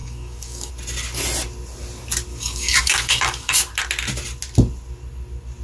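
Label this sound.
paper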